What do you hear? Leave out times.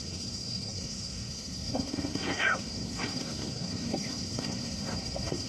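Stray cat meowing a few times in short calls.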